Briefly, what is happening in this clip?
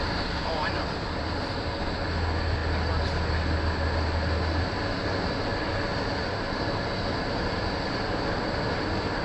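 Steady road noise of a car driving along.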